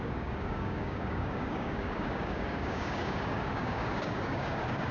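Steady road traffic noise from cars passing in the lanes, with one sharp click about four seconds in.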